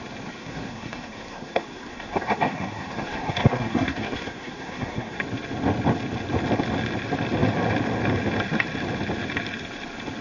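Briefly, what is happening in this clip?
Bike rolling down a rough dirt road: a steady running noise with frequent short rattles and knocks from the bumpy surface.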